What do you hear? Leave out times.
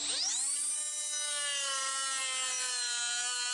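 Compact handheld cut-off tool fitted with a drywall, fiber cement and plastic wheel, cutting through a plastic dash bezel.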